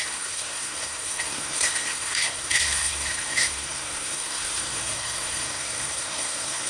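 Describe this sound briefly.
Chow mein noodles with chicken and vegetables sizzling in a wok while being stirred and tossed with a wooden spoon.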